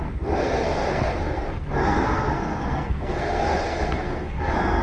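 A man's slow, audible breathing through the throat, Ashtanga-style ujjayi breath, heard as a faint soft hiss in strokes about every second and a half.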